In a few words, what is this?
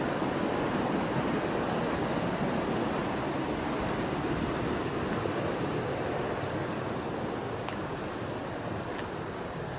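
stream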